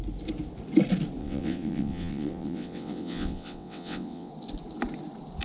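House finches and a dark-eyed junco pecking and shuffling in sunflower seed and cracked corn on a wooden platform feeder close to the microphone: quick irregular ticks and rustling, with a thump about a second in.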